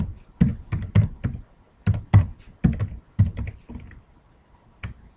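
Computer keyboard being typed on: a quick, uneven string of key clicks, several a second, easing off briefly about three and a half seconds in.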